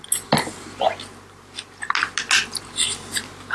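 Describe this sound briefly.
Close-miked mouth sounds of chewing noodles and kimchi.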